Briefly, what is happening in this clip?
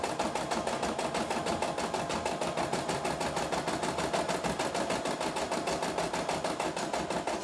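CNY E960 computerized embroidery machine stitching a design: a steady, rapid run of needle strokes with the running clatter of the embroidery arm moving the hoop.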